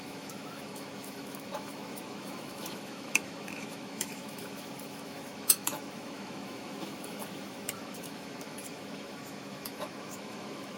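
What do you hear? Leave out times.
A few sharp clicks of a small plastic fork against a salad bowl, over a steady low room hum.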